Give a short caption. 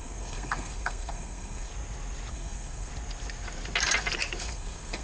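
Hand tap being turned by a T-handle wrench, cutting M14×1.5 threads into the aluminium 2JZ-GE oil pan: faint, irregular squeaks and clicks of the tap and wrench.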